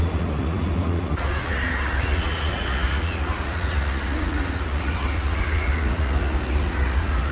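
A low hum for about the first second and a half gives way to outdoor ambience: scattered bird calls over a steady, high insect drone.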